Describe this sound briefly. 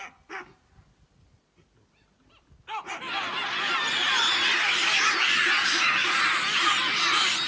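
A troop of baboons barking and screaming in alarm.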